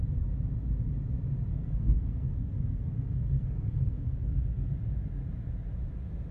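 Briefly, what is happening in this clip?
Scion FR-S's flat-four engine running, with road rumble, heard inside the cabin.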